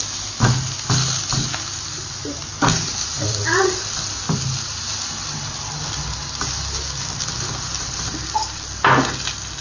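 Meat skewers and patties sizzling on an electric grill, a steady hiss, with scattered clicks of the wooden skewers knocking on the wire rack as they are turned; the loudest is a sharp knock about nine seconds in.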